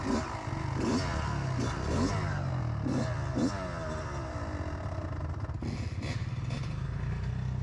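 Kawasaki KX85 two-stroke dirt bike engine running, revving up and down repeatedly through the first half and then running steadier and lower. Sharp knocks and clatter come from the bike over rough ground.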